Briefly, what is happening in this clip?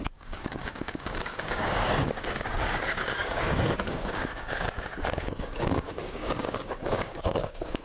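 Soft freezer frost and ice being scraped and crunched: a dense, continuous crackling with a few brief dips.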